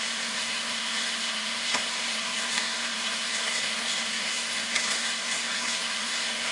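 Steady hiss with a constant low hum and a fainter higher steady tone, broken by a few faint scattered clicks.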